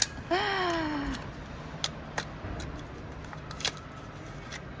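A voice lets out a long, falling 'ohh' about half a second in. Then come a few scattered sharp clicks of plastic toy packaging being handled and opened.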